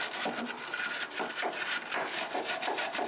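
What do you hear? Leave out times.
Hand wire brush scrubbing grime off the Land Rover Discovery TD5's steel chassis at the rear air bag seat, in quick back-and-forth strokes.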